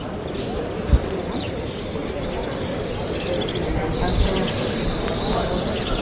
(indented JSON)
{
  "title": "Kapodistriou, Corfu, Greece - Kofineta Square - Πλατεία Κοφινέτας",
  "date": "2019-04-01 10:05:00",
  "description": "People are chatting. Cars passing through the square with supplies for the stores of the old town. The square is situated next to Agoniston Politechniou street.",
  "latitude": "39.62",
  "longitude": "19.92",
  "altitude": "15",
  "timezone": "Europe/Athens"
}